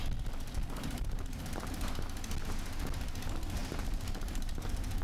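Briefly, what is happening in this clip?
A bicycle being pushed by hand over paving.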